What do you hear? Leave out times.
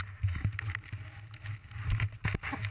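A snowmobile engine running steadily as it tows a skier, with skis sliding and scraping over snow.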